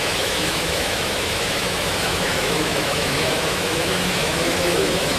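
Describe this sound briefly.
Steady, even background hiss with no breathing heard, with faint distant voices now and then.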